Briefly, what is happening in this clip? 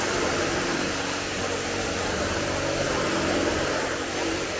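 A road vehicle passing close by.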